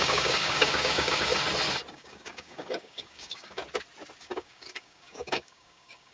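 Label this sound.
drill press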